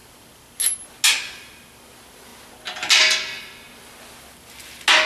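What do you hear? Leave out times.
Steel nuts and bolts clinking and clanking against the steel mounting bracket of an air compressor as they are fitted by hand: about six sharp metallic knocks, each with a brief ring.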